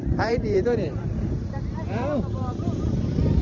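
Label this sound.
motorcycle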